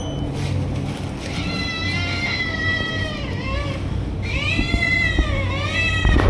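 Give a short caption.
Tabby-and-white cat meowing.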